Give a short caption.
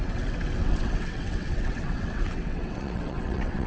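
Steady low rumble of downtown street traffic, with a few faint clicks over it.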